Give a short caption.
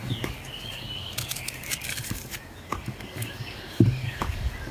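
Potato being peeled with a small kitchen knife: short, irregular clicks and scrapes of the blade cutting through the skin.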